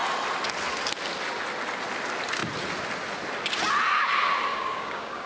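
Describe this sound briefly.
Women's kendo kiai.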